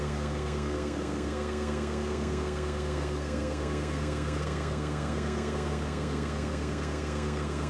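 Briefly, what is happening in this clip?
Light airplane's engine and propeller running steadily in flight, heard from inside the cabin as a constant hum with a few fixed low tones that do not change.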